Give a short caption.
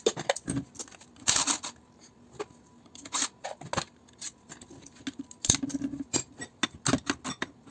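Metal clinks, knocks and scrapes of an electric motor's parts on a steel workbench plate as the motor is taken apart by hand with a wrench. Many short sharp clicks, with a few longer scraping stretches, the loudest and longest late on.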